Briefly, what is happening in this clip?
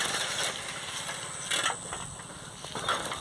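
A bicycle crunching and rattling over dry grass and loose stones.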